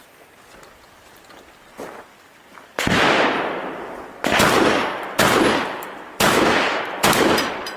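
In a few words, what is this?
gunshots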